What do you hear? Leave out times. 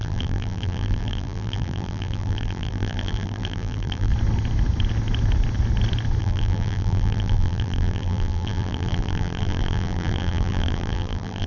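Motorcycle engine running at a steady cruising speed, heard from on the bike over steady road and wind noise.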